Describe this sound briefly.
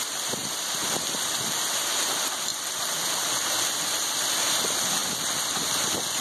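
A hailstorm with heavy rain, hail and rain pelting a lawn, road and pavement. It is a steady hiss dense with many small ticks of hailstones landing.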